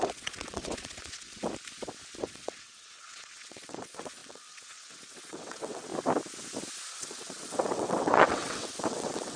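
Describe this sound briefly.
Footsteps and rustling through dry pine needles, twigs and low brush, coming in irregular bursts with scattered crisp snaps and quieter gaps between them.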